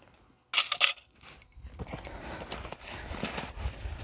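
A folding bucksaw set down on bare rock with a short clatter about a second in, then steady rustling as hands rummage inside a roll-top waterproof canoe pack (Eureka SS 115) among the stuff sacks.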